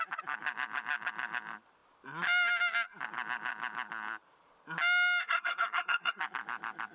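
Mouth-blown greylag goose call imitating geese, blown three times: each time a long high-pitched honk, then a quick run of short, deeper murmur notes at about nine a second.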